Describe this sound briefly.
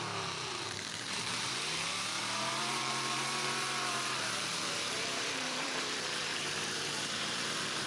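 Pickup-truck engines in a demolition derby revving hard and dropping back, the pitch sweeping up and down in long swells.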